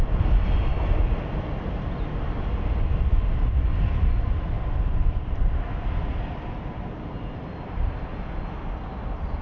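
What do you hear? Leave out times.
Electric passenger trains running past on the main line, a Class 390 Pendolino close by: a steady rumble of wheels on rail with a faint steady whine.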